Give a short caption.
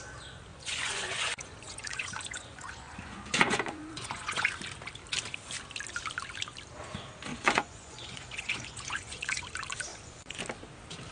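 Hands swishing and rubbing raw shrimp in water in a stainless steel basin: irregular splashing and dripping.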